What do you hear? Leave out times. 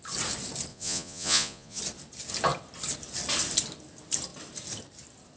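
Fresh turmeric roots being scrubbed by hand and with a small brush in a metal basin of water: faint, irregular small splashes, drips and scrapes.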